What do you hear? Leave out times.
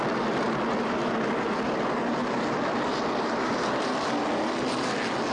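A field of NASCAR Sprint Cup stock cars' V8 engines running on the track, blending into one steady din.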